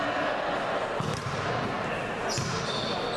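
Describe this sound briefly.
Indoor volleyball rally: repeated sharp hits of the ball off players' hands and arms, ringing in a large gym hall, with players shouting calls over them.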